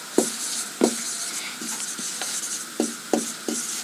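Marker pen writing on a whiteboard: soft scratchy hiss of the strokes, with several light taps as the tip touches down on the board.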